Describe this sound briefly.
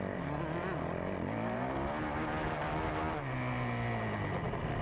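A 2011 Yamaha YZ450F's single-cylinder four-stroke motocross engine heard from on board, revving up and falling back over and over as the rider accelerates, shifts and backs off.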